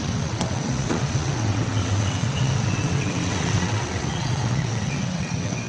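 A steady low engine hum, like a vehicle engine idling, with a couple of light clicks about half a second and a second in.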